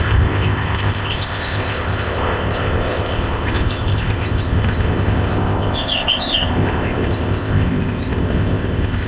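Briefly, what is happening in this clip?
Small birds chirping in short high calls over a steady low rumble.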